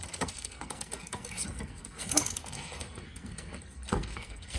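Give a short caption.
Dogs whimpering.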